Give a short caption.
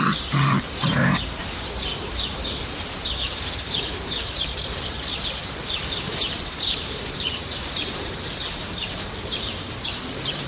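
Six-week-old Labrador–golden retriever cross puppies at play.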